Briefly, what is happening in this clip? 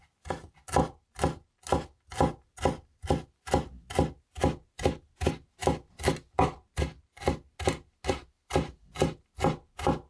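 Stainless steel vegetable cleaver (Winco KC-401) chopping finely shredded greens on a wooden cutting board.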